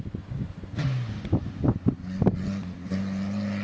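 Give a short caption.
Turbocharged tractor engine revving hard and easing off again and again.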